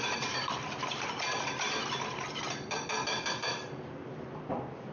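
Wire whisk beating a creamy liquid in a small stainless-steel saucepan: rapid metallic clinks and scraping of the wires against the pan. The whisking dies away about three and a half seconds in.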